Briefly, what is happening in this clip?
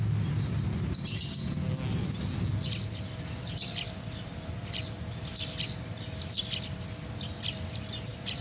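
Night-time outdoor ambience: a steady high insect trill, with many short chirps scattered throughout.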